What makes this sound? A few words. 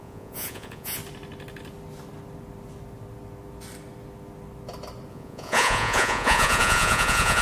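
motorcycle starter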